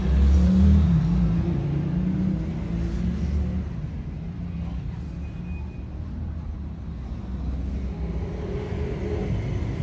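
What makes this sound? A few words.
vehicle engine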